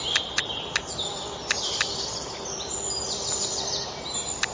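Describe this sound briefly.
Birds and insects chirping, with many sharp clicks scattered through.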